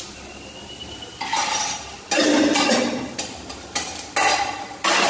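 Spatula knocking and scraping against a wok while stirring frying onions and vegetables: a few separate clanks with a brief ring, the loudest about halfway through.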